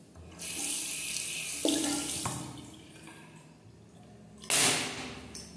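A flat wooden cane smacking an open palm twice, about three seconds apart, the second smack the louder and sharper. A hiss lasting about a second comes just before the first smack.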